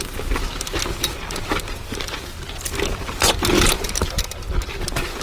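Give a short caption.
Mountain bike riding over a rough dirt trail: tyres rolling on dirt and rock, with a dense, constant rattle and clicking of the bike over the bumps.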